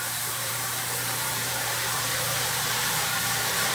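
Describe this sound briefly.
Single-disc rotary floor buffer running steadily with a low hum and hiss as its red pad spreads hardwax oil into a wood floor.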